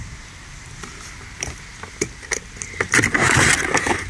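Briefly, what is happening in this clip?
An angle grinder and its power cord being handled in a cardboard box: irregular rustling, scraping and clicking in several spells.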